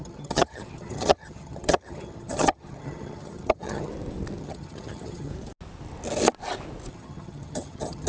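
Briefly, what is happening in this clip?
A knife chopping vegetables on a wooden cutting board.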